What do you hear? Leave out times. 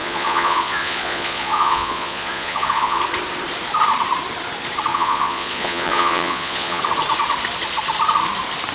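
An animal calling steadily.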